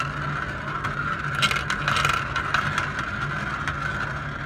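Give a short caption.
Glass marbles rolling around the plastic funnel bowls and track of a toy marble run: a steady rolling whir with frequent sharp clicks as marbles knock together and drop through the bowls.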